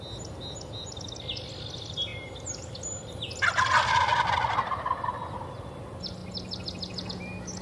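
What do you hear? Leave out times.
Wild turkey gobblers gobbling.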